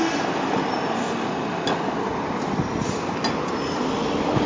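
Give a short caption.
Steady outdoor background noise like distant traffic.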